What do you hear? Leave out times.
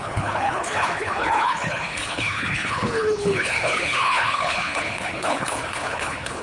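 A youth basketball game in a gym: the ball bounces on the hardwood court among players' and spectators' shouts, echoing in the large hall.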